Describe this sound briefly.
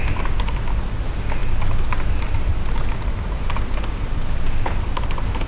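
Computer keyboard being typed on.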